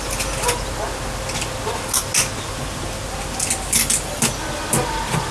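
A few sharp clicks and light handling noises as adhesive tape is pressed and fixed onto newspaper laid over a wooden beehive box; two clicks close together about two seconds in are the loudest.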